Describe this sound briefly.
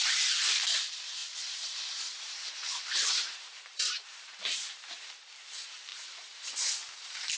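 Clothes rustling as hanging garments are pushed along a closet rail and handled, with sharp clicks of hangers knocking together.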